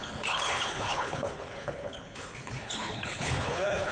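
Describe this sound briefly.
Feet thudding and court shoes squeaking on a sports hall floor during badminton footwork, with indistinct voices, all echoing in a large hall.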